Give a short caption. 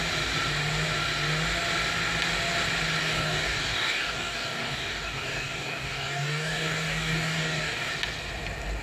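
Snowmobile engine running under way, its pitch rising and falling with the throttle.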